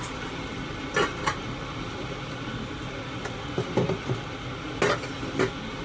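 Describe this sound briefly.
Steady background hiss with scattered sharp clicks and knocks, as of small objects being handled.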